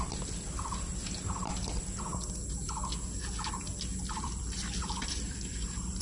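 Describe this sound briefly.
Water dripping and trickling as a mesh net bag of small catfish is handled in a pot of water.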